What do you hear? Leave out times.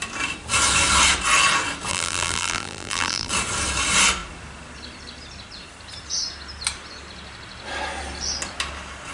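Belt grinder sanding a small steel part: a steady loud hiss that grows and eases as the piece is pressed against the moving belt.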